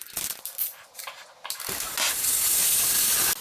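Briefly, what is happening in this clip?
Angle grinder with a diamond disc cutting a stone countertop.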